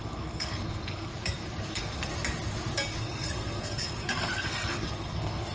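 Metal ladle lightly tapping and scraping the inside of a stainless steel saucepan while onions are stirred in oil: a series of faint, irregularly spaced clicks.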